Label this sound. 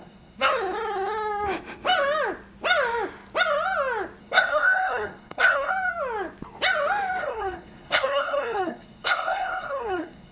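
puppy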